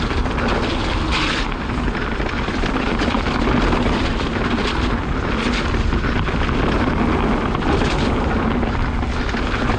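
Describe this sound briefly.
Wind buffeting the microphone and tyres rolling over a dirt trail as a mountain bike is ridden along at speed, with about ten sharp rattles and knocks as the bike hits bumps.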